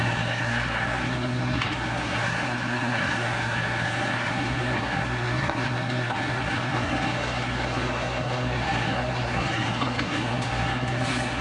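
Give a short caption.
Daewoo excavator running steadily as it works.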